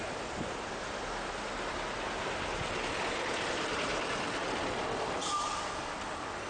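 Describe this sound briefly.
Car driving in town traffic, heard from inside with the window open.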